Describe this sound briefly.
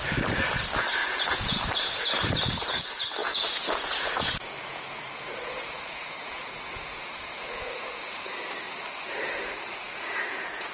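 Forest ambience on a wet trail: a steady background hiss.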